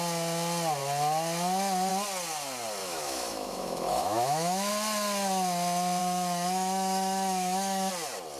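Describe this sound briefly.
Small two-stroke petrol chainsaw cutting into a tree trunk at full throttle. The engine repeatedly drops toward idle and revs back up.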